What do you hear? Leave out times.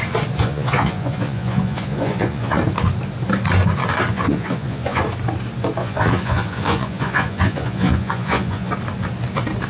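A kitten moving about inside a felt cat cave: irregular soft scratching and rustling of its paws against the felt, over a faint steady hum.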